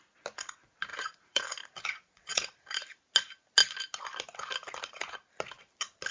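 Metal spoon scraping and clinking against a glass bowl in short, irregular strokes, about two a second, as it stirs and mashes kinetic sand into glue slime.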